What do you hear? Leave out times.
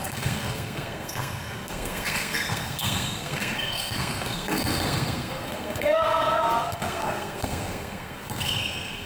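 A basketball dribbled and bouncing on a hardwood court during a game in a large indoor gym, with short impacts throughout, mixed with players' voices calling out on the court.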